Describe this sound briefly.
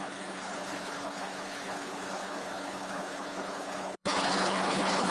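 Vermeer trailer-mounted vacuum excavator running steadily: a constant engine hum under the rush of air through the suction hose as it sucks water and debris out of a catch basin.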